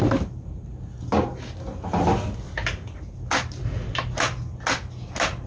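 Sharp plastic clicks from the handle of an Oregon CS1400 electric chainsaw as its lock-off button and trigger are worked. There are a couple of single clicks, then a run of about two a second in the second half.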